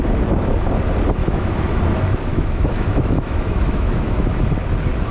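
Steady road and engine rumble of a vehicle being driven, with a deep, uneven low rumble like wind on the microphone.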